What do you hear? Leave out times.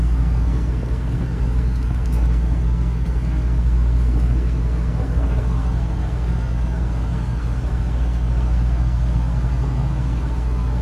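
Steady low rumble and hum of kitchen background noise beside a wok on a gas stove.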